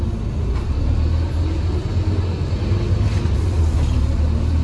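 Scania OmniCity N230UD double-decker bus driving along, heard from inside the lower deck: its diesel engine and drivetrain give a steady low rumble with road noise, rising slightly about a second in.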